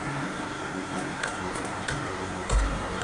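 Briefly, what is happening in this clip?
Scattered faint computer keyboard and mouse clicks over a steady background hiss.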